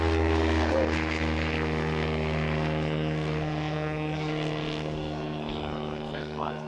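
Radio-control biplane's electric motor and propeller droning at a steady pitch in flight, slowly fading as the plane moves away.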